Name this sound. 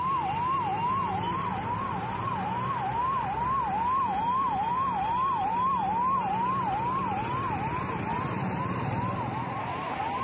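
siren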